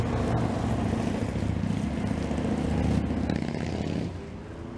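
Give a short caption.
Street traffic: a motor vehicle's engine runs loud and close.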